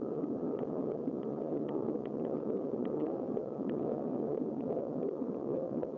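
Recorded heartbeats played loudly through speakers in a huge echoing hall, running together into a continuous dense rumble, with faint light clicks over it.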